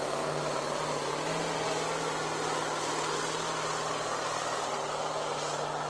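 Competition pulling tractor's engine running, a loud steady note that steps up a little about one and a half seconds in.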